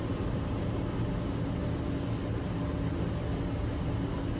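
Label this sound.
machinery hum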